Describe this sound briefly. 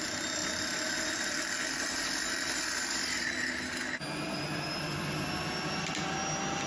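Motor-driven neodymium magnet rig spinning around a copper pipe: a steady mechanical whine whose faint tones rise slowly in pitch.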